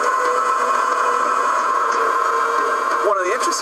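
Steady road noise of a small car driving along a dirt road, its engine and tyres on gravel making an even rush. A man's voice starts near the end.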